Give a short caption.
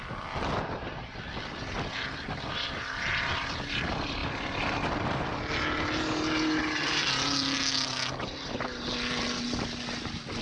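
Race car engine at hard throttle climbing the hill, growing louder as it approaches, its note stepping down in pitch at gear changes, with wind buffeting the microphone.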